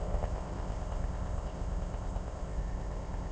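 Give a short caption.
Piper Cherokee light aircraft's piston engine being started.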